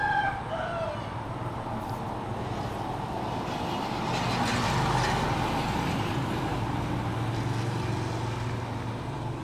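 Passing road traffic: a steady low hum under a vehicle that passes, loudest about halfway through, with a few short tones near the start.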